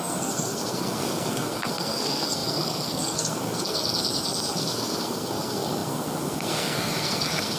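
Chickadees giving alarm calls: short high notes followed by runs of rapid, buzzy 'dee' notes, in several bouts, the strongest about four seconds in. A single sharp click about two seconds in.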